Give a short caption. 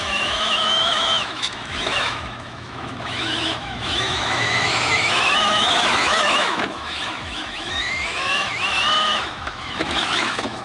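Arrma Felony 6S BLX 1/7-scale RC car's brushless motor whining up and down in pitch with repeated bursts of throttle, its tyres skidding and squealing on asphalt as it slides.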